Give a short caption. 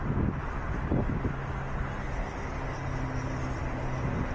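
Loud, steady roar of city traffic from a busy multi-lane highway far below, heard from high up.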